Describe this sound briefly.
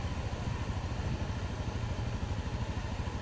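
Off-road motorbike engine running steadily as the bike is ridden across grass, with a fast, even beat of firing strokes.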